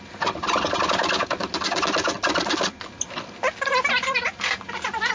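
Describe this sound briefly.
A bare hacksaw blade, held in the hand, sawing through an old plastic inline fuel filter in quick back-and-forth strokes.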